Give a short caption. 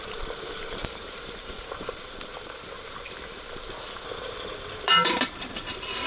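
Aluminium steamer pot over a wood fire: a steady sizzle of boiling water and crackling firewood, with scattered light clicks.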